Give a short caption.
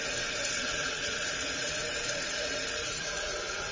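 Toilet fill valve in a Kohler Cimarron tank running as the tank refills: a steady rush of water with faint whistling tones.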